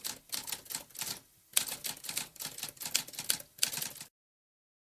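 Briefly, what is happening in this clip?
Typewriter typing: a rapid run of key strikes.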